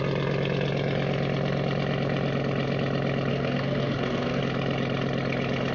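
Chevy Silverado pickup engine idling steadily and loud through a straight-pipe exhaust, its muffler cut out, with an aftermarket camshaft fitted.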